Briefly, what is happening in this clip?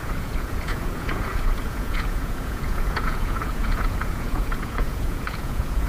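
Steady wind and water noise aboard a small wooden outrigger fishing boat, with scattered light clicks and knocks as the fishing net and its line are handled.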